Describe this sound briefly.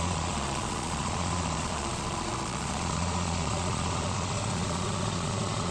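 Diesel engine of a JCB backhoe loader running steadily while it works its front loader bucket through sand. The engine note drops briefly a few times.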